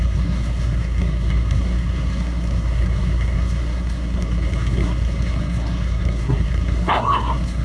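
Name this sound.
squeaky toy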